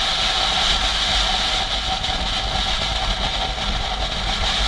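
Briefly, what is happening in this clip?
Motorcycle running at highway speed, its engine drone mixed with heavy wind rush on the microphone.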